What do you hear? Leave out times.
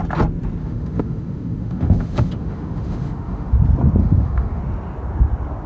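Low steady rumble of a pickup truck's running engine heard from inside the cab, with a few clicks and knocks.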